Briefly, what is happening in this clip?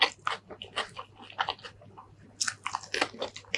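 Close-miked eating: crisp crunches and chewing, in dense runs with a couple of brief pauses, as raw green vegetable stems and handfuls of curry and rice are bitten and chewed.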